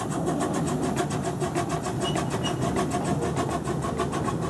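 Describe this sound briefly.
Small steam locomotive working past with a quick, even beat of exhaust chuffs.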